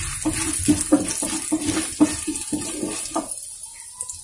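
Tempering of curry leaves, lentils, mustard seeds and dried red chillies sizzling and crackling in hot oil in a frying pan: a steady hiss with scattered pops. It is loudest just after the curry leaves go in and eases off a little about three and a half seconds in.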